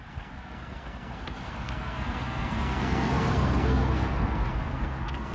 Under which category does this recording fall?
Soundscapes > Urban